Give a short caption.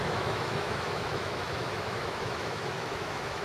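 Ocean surf breaking on a sandy beach.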